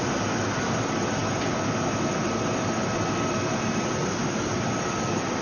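Kintetsu 2680 series electric train starting to pull away from a station platform: a loud, steady mechanical rush with a faint high hum.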